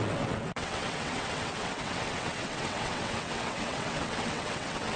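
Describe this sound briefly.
Waterfall pouring into a rock pool, a loud steady rush of water close to the microphone.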